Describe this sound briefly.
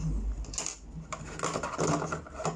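Screwdriver clicking and scraping as screws on a pistol are worked.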